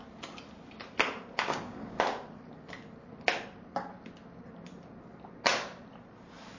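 Close-miked gulps of someone drinking from a plastic bottle: about ten short swallows, one every half second or so, with a longer, louder one about five seconds in.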